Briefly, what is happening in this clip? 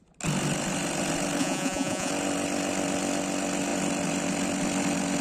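DeWalt cordless impact driver drilling an 8 mm high-speed-steel twist bit into hard, knotty wood, struggling and its impact mechanism hammering as the bit binds.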